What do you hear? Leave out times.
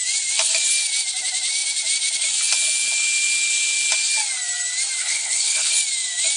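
Electric angle grinder with a sanding disc shaping a wooden axe handle: a loud high whine whose pitch dips again and again as the disc is pressed into the wood.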